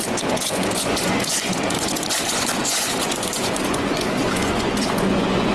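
Foil trading-card pack wrapper crinkling while cards are handled: a dense run of sharp crackles that thins out about halfway through, over a steady background hiss.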